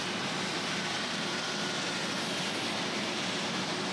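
Distant jet engine noise from a four-engine Airbus A380 on final approach: a steady rushing sound that grows slightly louder as the aircraft nears.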